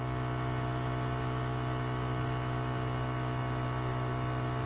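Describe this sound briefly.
FoodSaver vacuum sealer's pump motor running with a steady hum. The pump runs but is not drawing the air out of the onion bag, because the bag's open end is pushed up too high in the vacuum channel.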